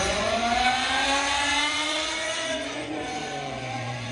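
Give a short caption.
A car accelerating hard down a drag strip.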